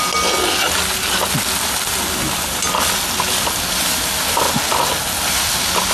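Finely chopped onions sizzling as they sauté in hot oil, stirred with a metal spoon that scrapes and clicks against the pan. Near the start comes one sharp ringing metal clink.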